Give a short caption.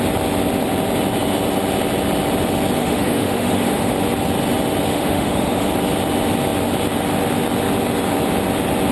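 Nano trike's JPX 320 engine and pusher propeller running at steady cruising power in flight, with a constant drone and no change in revs, mixed with rushing air.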